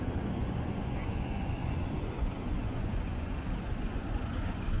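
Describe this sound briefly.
Road traffic: cars passing over a steady low rumble.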